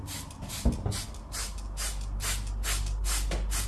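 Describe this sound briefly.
Trigger spray bottle misting potted plants.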